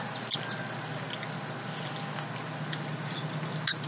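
Two short, sharp crunches of a Pringles potato crisp being bitten, about half a second in and again near the end, with quiet between.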